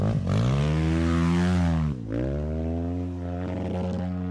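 Husqvarna FS450 supermoto's single-cylinder four-stroke engine revving hard under acceleration: the pitch climbs and holds, dips sharply about two seconds in, climbs again, then falls away just before the end.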